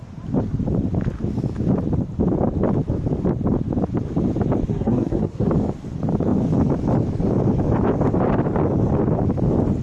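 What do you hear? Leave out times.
Wind buffeting a phone's microphone in gusts.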